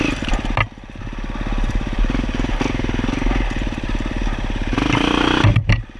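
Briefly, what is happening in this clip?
Dirt bike engine revving up and down in repeated surges as the rider works the throttle on a rough trail, with sharp knocks and clatter from the bike over the ground.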